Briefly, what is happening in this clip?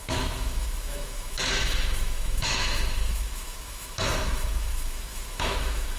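Footvolley ball kicked and headed back and forth in a rally.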